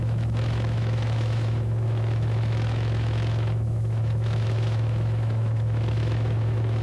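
Small plane's engine and propeller droning steadily in flight, heard from inside the cabin: a loud, even drone with a strong low hum that holds one pitch.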